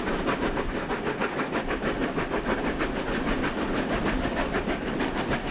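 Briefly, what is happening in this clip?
Two steam locomotives, New South Wales 30 class 3016 and 36 class 3642, working their train uphill with a steady run of exhaust beats, mixed with the clatter of the carriage wheels on the rails, heard from an open carriage window behind them.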